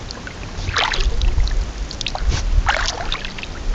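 Kayak paddle strokes in calm river water: splashes and drips from the paddle blades every second or two, over a steady low rumble.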